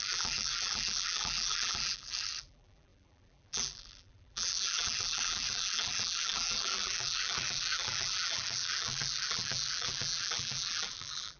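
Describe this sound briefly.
Otto DIY walking robot's hobby servos whirring and rattling in rapid clicks as the little biped walks at its high speed setting. The sound comes in three runs.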